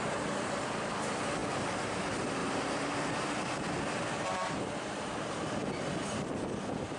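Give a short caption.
Heavy road vehicles with engines running and steady traffic noise.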